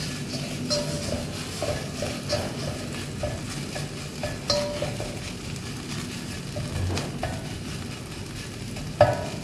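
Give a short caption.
Fried tofu pieces and chili spice paste sizzling in a wok while a spatula stirs and scrapes them, with scattered spatula clicks.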